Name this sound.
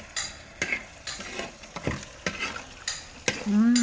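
stirring pot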